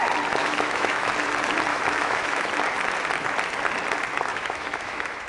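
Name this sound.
applause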